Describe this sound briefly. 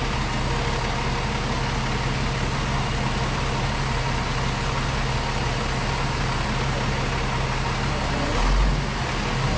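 Bucket truck's engine running steadily to power the hydraulic boom as it raises the bucket up the palm trunk.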